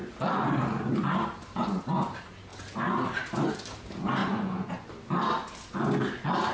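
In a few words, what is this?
dog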